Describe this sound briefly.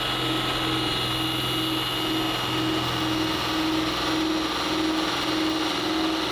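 Milwaukee M18 FUEL brushless cordless drill running steadily under load, its bit boring into a metal bar held in a vise.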